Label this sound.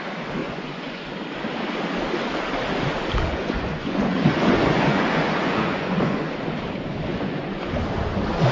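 sea waves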